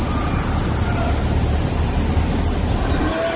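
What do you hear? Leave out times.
Steady high-pitched drone of summer insects in the grass over a low rumble.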